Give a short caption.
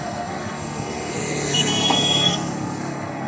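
Old Hero Honda single-cylinder motorcycle engine running as the bike rides up and slows to a halt.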